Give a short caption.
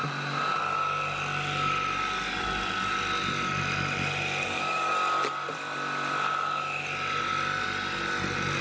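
NEEBo PUPPY T10 Home cordless stick vacuum running, its motor whining steadily as the floor head is pushed over a hard floor, sucking up crumbs and flour.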